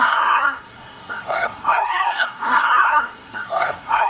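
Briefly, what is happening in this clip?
Pug howling: a long howl sliding down in pitch.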